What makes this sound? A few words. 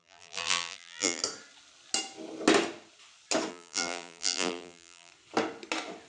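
spoon and pot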